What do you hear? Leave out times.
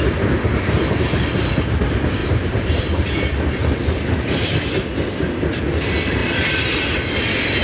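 Freight train of tank cars, flatcars and hoppers passing close by: a steady rumble of steel wheels on rail with repeated clicks over rail joints.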